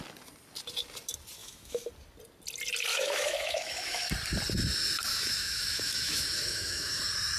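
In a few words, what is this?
camping stove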